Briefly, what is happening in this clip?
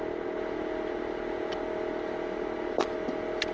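Scattered clicks and knocks of tools and parts being handled during bike rack installation.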